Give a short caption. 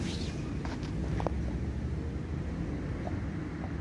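Distant road traffic.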